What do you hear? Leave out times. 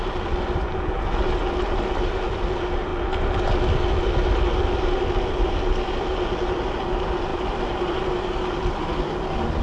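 Riding noise on a bicycle: gusts of wind on the microphone under a steady hum.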